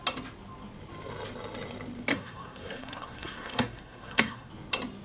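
Hand-turned 3D-printed plastic cam-track disc of a cable-pull blast-gate actuator, with a metal rod riding in its track: five sharp clicks, unevenly spaced, over faint rubbing as the mechanism is worked and its spring is tensioned.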